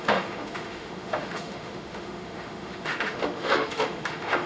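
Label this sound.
computer cables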